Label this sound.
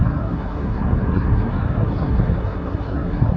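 jet airliner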